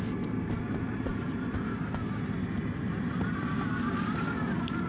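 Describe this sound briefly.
Traxxas TRX-4 RC crawler's electric motor and geared drivetrain whining as it crawls through snow, the pitch rising and falling with the throttle.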